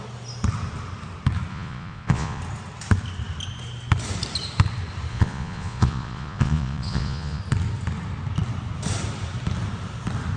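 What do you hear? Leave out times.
Basketballs bouncing on a gym's hardwood floor during a shooting drill: a string of irregular sharp bounces, with a few short high sneaker squeaks and a steady low hum underneath.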